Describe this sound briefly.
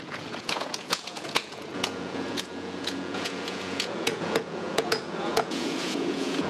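Cleaver chopping through mud crab on a wooden chopping block.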